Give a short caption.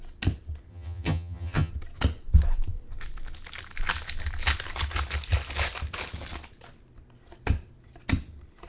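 Trading cards and their pack wrappers being handled by hand: card edges click as a stack of cards is flicked through.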